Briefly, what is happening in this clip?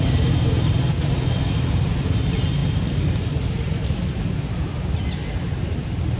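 Outdoor ambience: a steady low rumble that slowly fades.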